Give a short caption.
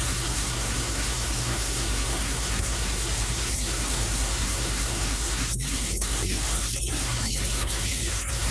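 Steady hiss and static with a low, constant electrical hum, unchanging throughout; no distinct cutting or other sounds stand out above it.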